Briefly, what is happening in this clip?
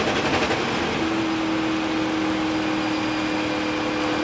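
Indy-style open-wheel race car engine running at high speed on an oval, recorded on board with wind noise over the engine.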